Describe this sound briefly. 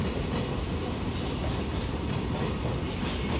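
Freight train running past, its wagon wheels clacking over rail joints again and again above a steady rumble.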